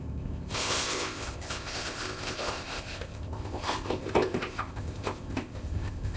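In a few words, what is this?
cardboard box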